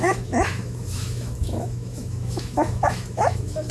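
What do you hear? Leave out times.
Litter of 17-day-old Australian Shepherd puppies whimpering and squealing: scattered short high cries.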